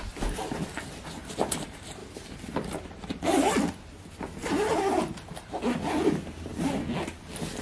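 Backpack zipper being pulled in several short strokes, with rustling of the bag around them.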